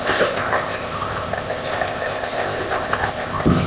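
Batter being stirred with a wooden paddle in a large aluminium pot. Near the end the paddle beats the batter in rhythmic low thumps, about three a second, over steady background noise.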